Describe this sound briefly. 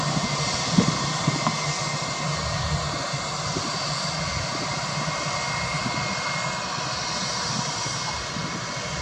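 Airbus A321 jet engines running with a steady whine over a broad rush of engine noise as the airliner moves along the runway. Low thumps of wind hit the microphone now and then.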